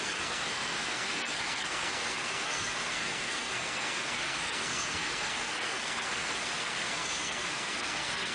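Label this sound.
rain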